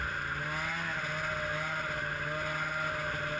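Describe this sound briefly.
Ski-Doo MX Z 670 snowmobile's two-stroke engine running steadily at speed through an aftermarket Walker exhaust can, its pitch rising and dipping a little with the throttle. A few sharp knocks cut through.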